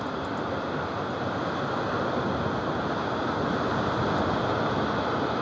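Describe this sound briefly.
Steady wash of small waves breaking on the sandy shore, mixed with wind on the phone's microphone.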